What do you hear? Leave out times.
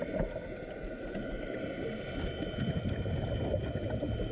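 Underwater ambience heard through a camera's dive housing: a steady low rumble of water, with faint wavering whines like a distant boat engine heard through the water.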